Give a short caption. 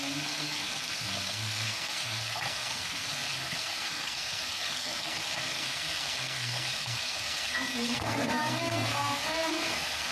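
Pieces of eel frying in hot oil in a wok, a steady sizzle.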